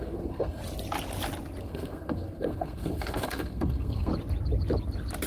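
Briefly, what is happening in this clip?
Small boat on a river while a fishing net with lead sinkers is paid out: irregular knocks, clicks and small water splashes over a low rumble.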